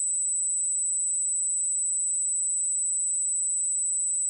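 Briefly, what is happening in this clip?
A steady, high-pitched 7914 Hz sine-wave test tone, one pure pitch held at an unchanging level.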